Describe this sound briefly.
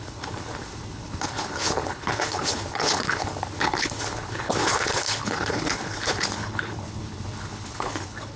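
Footsteps crunching and shifting on a stony gravel riverbank, in irregular bursts of sharp crunches, while a hooked fish is played and netted.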